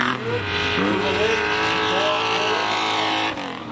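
Autocross stock car engine running hard at high revs as the car races past on a dirt track, its note rising and falling.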